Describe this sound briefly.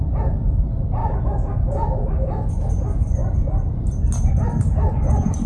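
Dogs barking and yipping in a kennel, many short overlapping calls without a break, over a low steady rumble.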